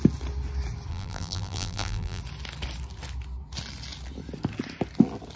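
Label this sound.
plastic wrap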